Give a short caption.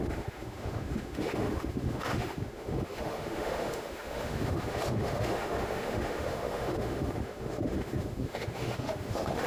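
Wind buffeting the microphone over the wash of sea water around a wooden outrigger fishing boat. Occasional sharp knocks come from fish and plastic basins being handled on the deck.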